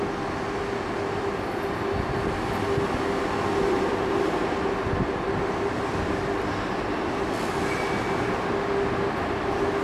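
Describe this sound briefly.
Siemens-Duewag U2 light rail train pulling into a station platform, its wheels rumbling on the track under a steady whine, getting slowly louder as it comes alongside.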